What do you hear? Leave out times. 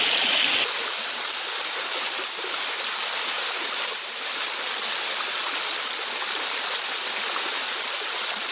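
Shallow, fast river water rushing over rocks close by, a loud steady wash.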